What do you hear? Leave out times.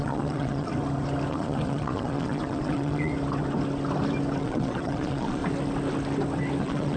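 Water lapping and trickling against the hull of a small aluminium boat, with scattered small knocks, over a steady low hum.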